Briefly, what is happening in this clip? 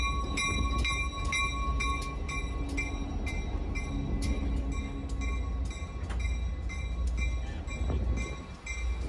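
Diesel-electric locomotive No. 2010 rolling slowly past at close range, hauling passenger coaches.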